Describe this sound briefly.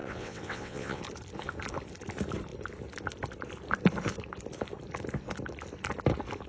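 Thick okra and lentil curry bubbling and popping at a simmer in a pot, with a wooden spoon stirring through it at times. A few louder pops or knocks stand out.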